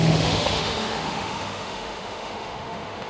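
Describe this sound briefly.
A passing car.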